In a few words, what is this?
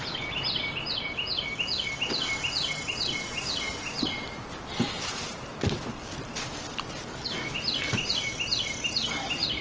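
bird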